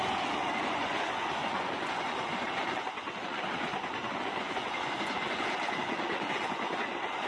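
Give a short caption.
Diesel-hauled passenger train passing at speed.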